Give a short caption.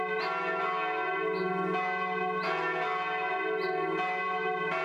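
Protestant church bells ringing from the tower.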